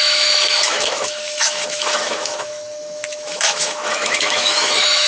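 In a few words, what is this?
welder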